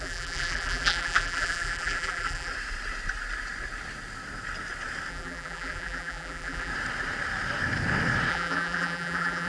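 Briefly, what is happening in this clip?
Skis sliding and scraping over groomed snow on a downhill run, heard from a helmet-mounted camera.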